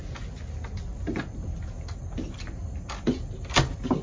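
A room door being handled and opened: a few scattered clicks and knocks, the loudest near the end, over a steady low rumble.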